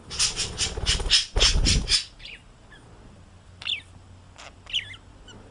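Parrot calling: a fast run of about nine harsh squawks in the first two seconds over a low rumble, then a few short, falling chirps about a second apart.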